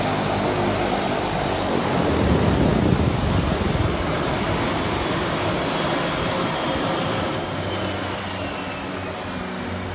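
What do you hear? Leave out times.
Dash 8-300 turboprop's engines spooling down at shutdown: a loud roar with a turbine whine that falls steadily in pitch and fades.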